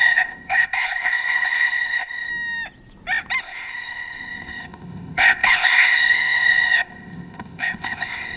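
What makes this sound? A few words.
rooster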